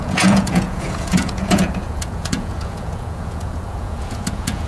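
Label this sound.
wood stove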